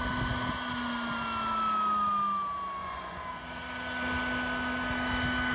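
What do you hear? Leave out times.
Techno HD-II tabletop CNC router spindle running with a steady high whine while a single-flute O-flute bit routes a circle through clear acrylic sheet.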